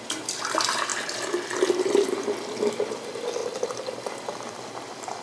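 Hot elderberry juice poured from a glass bowl through a stainless steel funnel into a glass mason jar; the pouring sound rises slowly in pitch as the jar fills.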